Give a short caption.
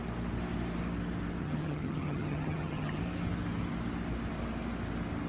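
A steady low machine hum with a few held tones, unchanging in level.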